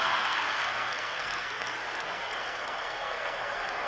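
Large live audience applauding and laughing. Loudest at the start, it slowly dies away.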